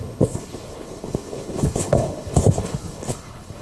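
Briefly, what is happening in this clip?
Handling noise on a headset microphone as it is untangled and fitted over the ear: irregular clicks, knocks and rustles of the cable and mic against hands and clothing, in clusters.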